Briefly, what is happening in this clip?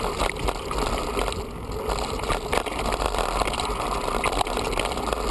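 Mountain bike riding fast down a rough dirt trail: a steady rattling, rushing noise of tyres on the ground and the bike clattering over bumps.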